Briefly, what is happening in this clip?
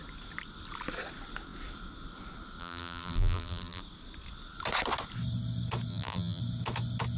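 Steady high-pitched pulsing chorus of calling frogs and insects at the waterside.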